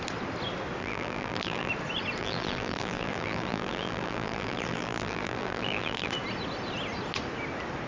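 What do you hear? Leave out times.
Campfire wood crackling with sharp, irregular pops, over the steady rush of a fast-flowing river.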